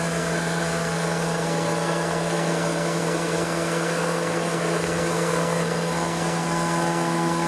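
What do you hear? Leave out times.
Prochem Performer 405 truck-mount carpet cleaning unit running steadily: its Nissan A15 engine drives the Sutorbilt blower, pulling about 15 inches of vacuum, and the Cat pump, holding about 500 psi.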